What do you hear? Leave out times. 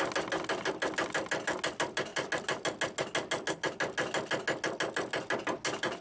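Fast, steady metal-on-metal tapping: a Fiskars hatchet head striking the steel blade of a Cold Steel Bushman knife laid on a wooden block, cold forging a bent, rippled edge back straight.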